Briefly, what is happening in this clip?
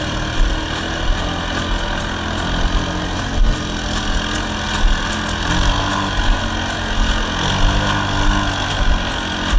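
Boston Dynamics LS3 robotic mule's onboard engine running with a steady drone as the robot walks.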